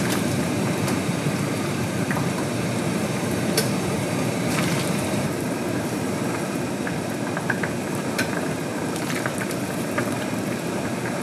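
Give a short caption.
Soup bubbling at a simmer.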